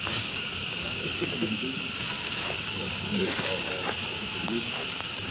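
A steady high insect drone with people talking quietly now and then, and a few light clicks.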